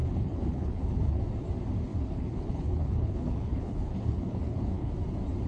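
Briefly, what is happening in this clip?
Steady low rumble of demolition-site machinery and street traffic, muffled through window glass, with no distinct impacts.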